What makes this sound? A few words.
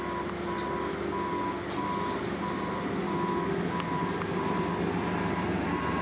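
reversing alarm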